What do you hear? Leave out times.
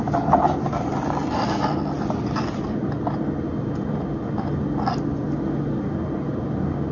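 Light scraping and clicking as a rusty steel electrolysis anode is worked into a motorcycle gas tank's filler neck through a rubber plug.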